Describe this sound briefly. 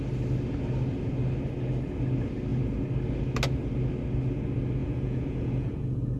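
Steady low mechanical hum, heard from inside the car in an automatic car wash bay.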